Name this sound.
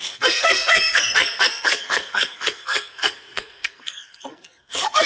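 laughter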